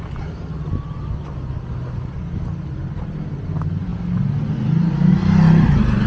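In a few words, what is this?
motorcycle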